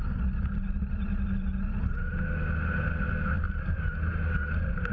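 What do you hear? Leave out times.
Axial RC truck's electric motor and gears whining as it ploughs through deep snow, the pitch rising and falling with the throttle. A heavy low rumble from snow and wind buffeting the onboard microphone runs underneath.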